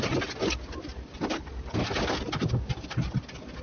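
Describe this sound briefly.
Doves cooing in low, wavering phrases, with a short higher bird note and several sharp clicks or knocks in between.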